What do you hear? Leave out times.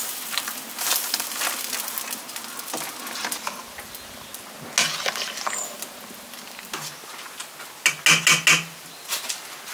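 Stainless steel pots, lids and a metal spoon clinking in a few short bursts.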